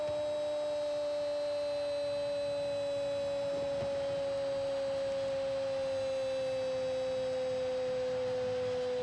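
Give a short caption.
A television commentator's long held goal cry, one continuous shouted vowel sliding slowly down in pitch as his breath runs out, over faint crowd noise. It celebrates a penalty that has just been scored.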